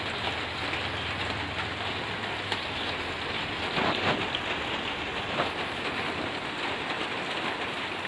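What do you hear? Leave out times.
Steady rain falling, an even hiss.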